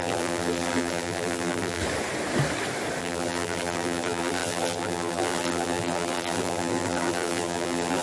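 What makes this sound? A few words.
stream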